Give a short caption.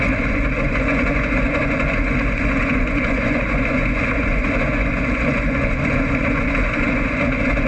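Race car engine running at speed, heard from inside the car's cockpit as a loud, steady drone with no breaks.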